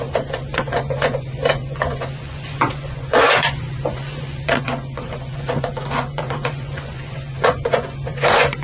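Phillips screwdriver backing out the front-cover screws of a circuit breaker: scattered small metal clicks and ticks, with two longer scraping rasps, one about three seconds in and one near the end, over a steady low hum.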